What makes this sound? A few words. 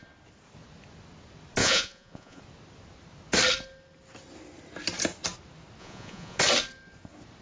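air rifle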